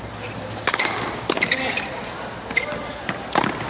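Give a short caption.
Tennis ball struck by rackets in a rally.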